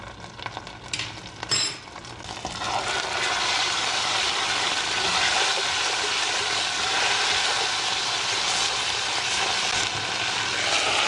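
Chopped garlic and salt frying in oil in a pot, stirred with a spatula. After a knock about one and a half seconds in, the sizzling grows louder and stays steady.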